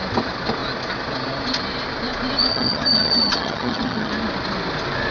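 Steady cabin noise of a vehicle driving, heard from inside. A few sharp clicks, and a steady high beep of about a second around the middle.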